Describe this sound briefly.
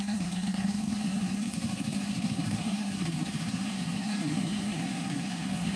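Saito FA-325 five-cylinder four-stroke radial model aircraft engine, converted to petrol with spark ignition and fitted with an exhaust collector ring, running and turning a 20x8 propeller.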